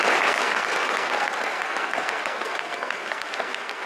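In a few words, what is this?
audience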